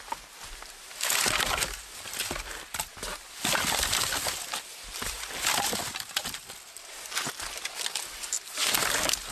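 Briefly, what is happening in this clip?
Dry dead branches and sticks cracking, snapping and clattering as they are broken and piled onto a stack of firewood, with rustling twigs throughout.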